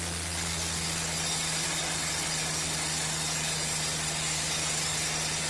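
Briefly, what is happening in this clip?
DTH drilling rig's engine running loud and steady.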